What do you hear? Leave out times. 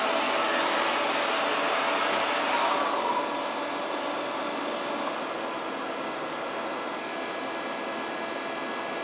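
FPT AREA M80 travelling column milling machine running.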